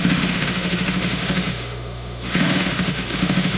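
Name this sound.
sewing machine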